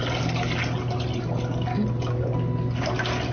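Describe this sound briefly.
Water pouring and splashing out of a plastic fish shipping bag through a mesh fish net into a plastic bucket, coming in uneven bursts. A steady low hum runs underneath.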